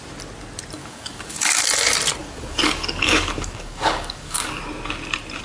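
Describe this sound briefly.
Metal chopsticks and a spoon clinking and scraping against a ceramic bowl as noodles are lifted and mixed, in scattered sharp knocks and clinks.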